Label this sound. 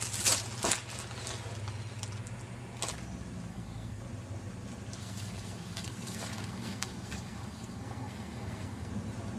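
dry leaves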